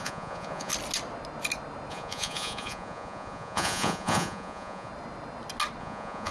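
Metal clicks and clacks of a Robinson Armament XCR rifle being taken apart by hand, as parts are unlatched, slid and snapped free. The clicks come singly and irregularly, with the loudest, a quick pair of knocks, about halfway through.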